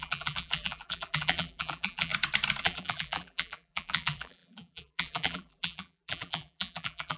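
Typing on a computer keyboard: a fast run of keystrokes for about four seconds, then slower, scattered keystrokes.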